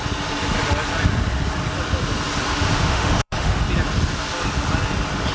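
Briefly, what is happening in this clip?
Wind rushing over the microphone on a boat under way on choppy water, a steady, fluttering low rumble.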